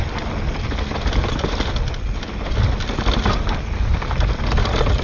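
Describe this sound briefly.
Mountain bike riding down a rough downhill trail: a continuous clatter of tyres over dirt and rocks and the bike rattling, full of sharp knocks, over a deep rumble.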